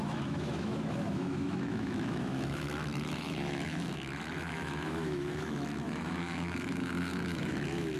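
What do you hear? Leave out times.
230cc dirt bike engines racing, several at once, their pitch rising and falling again and again as the riders open and close the throttle through the turns.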